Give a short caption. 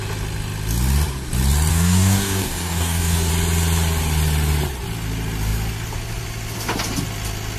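Mahindra tractor's diesel engine working a front-end loader digging and lifting soil.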